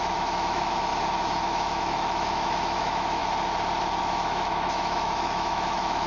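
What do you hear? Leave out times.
Spray-painting air equipment running steadily with a constant droning whine. A high hiss cuts out and comes back several times over it.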